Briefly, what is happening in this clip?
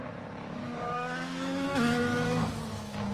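Formula 1 car's Honda RA619H turbocharged V6 at full throttle driving past.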